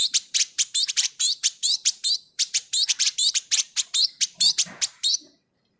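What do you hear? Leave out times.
Village indigobird singing in dense, rapid chattering runs of sharp, high notes.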